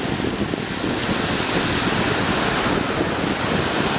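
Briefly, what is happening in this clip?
Surf washing up on a sandy beach, a steady rush with slow swells as waves come in and draw back, and wind rumbling on the microphone.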